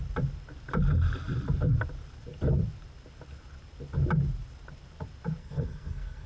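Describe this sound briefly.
Small open fishing boat on choppy water: irregular low thumps and knocks of water and gear against the hull.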